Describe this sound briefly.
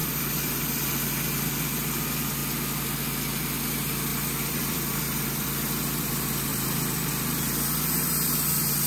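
Wood-Mizer LT15 Wide portable bandsaw mill running steadily, its band blade sawing through a cypress log.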